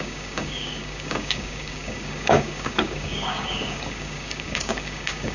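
Scattered light clicks and knocks from a Rolson combination bike lock being handled as its shackle is pulled taut and its number dials are turned, with one sharper click about two seconds in.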